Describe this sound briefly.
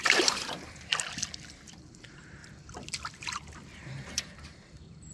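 Water sloshing and splashing against a small aluminum boat as a hooked largemouth bass is brought alongside and landed.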